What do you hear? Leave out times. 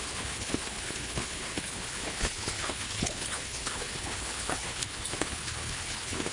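Steady rain falling onto a puddle and wet path: a continuous hiss made up of many separate drop splashes and plinks on the water.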